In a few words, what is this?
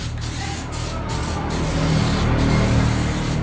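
spray can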